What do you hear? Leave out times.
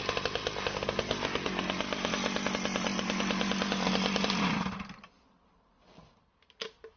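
Stihl 009 top-handle chainsaw's small two-stroke engine running at a steady, fast-pulsing pitch.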